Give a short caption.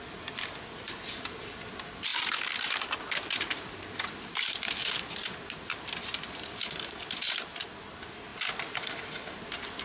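Steady high-pitched insect trilling, crickets or similar.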